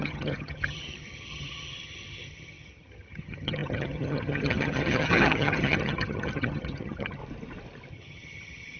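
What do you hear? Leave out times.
Scuba regulator heard underwater.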